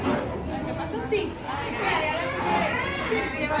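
Several people talking at once around a table, overlapping conversation, with a laugh near the end.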